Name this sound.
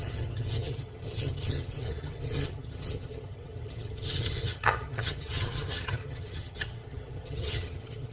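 paper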